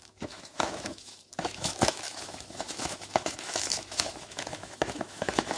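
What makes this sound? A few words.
plastic wrap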